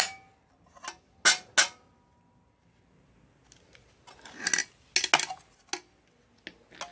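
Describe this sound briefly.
Locking pliers clicking and clanking against a metal template and aluminium sheet as they are adjusted and clamped on: scattered sharp metallic clicks and clinks, a few with a short ring.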